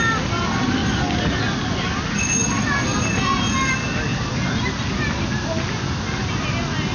대한민국 서울특별시 서초구 양재2동 236 양재시민의숲 - Yangjae Citizens Forest, Children Playing, Cicada
Yangjae Citizens' Forest, Summer weekend. childrens playing traditional games, cicada
양재시민의숲, 여름 주말. 무궁화꽃이 피었습니다, 매미